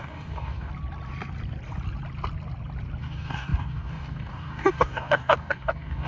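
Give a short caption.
Small waves lapping at a sandy lake shore under a steady low rumble of wind on the microphone.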